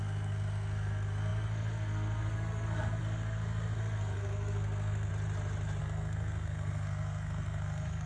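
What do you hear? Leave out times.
Komatsu D20 bulldozer's diesel engine running steadily as the dozer pushes fill soil.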